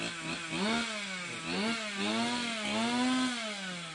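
Two-stroke chainsaw engine running and being revved, its pitch rising and falling several times, then sinking near the end as the throttle comes off.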